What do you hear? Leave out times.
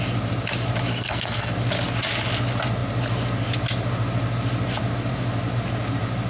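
Sheets of scrapbook paper and cardstock being handled on a cutting mat: scattered rustles, slides and light taps.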